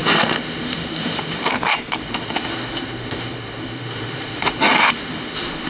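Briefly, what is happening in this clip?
Scattered short scrapes and clicks from a cat moving about on a stainless-steel sink and a plastic milk-jug ring being handled at the faucet.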